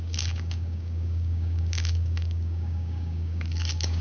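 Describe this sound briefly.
Plastic mini piping bags crinkling and crackling in the hands as soft clay is squeezed out of them.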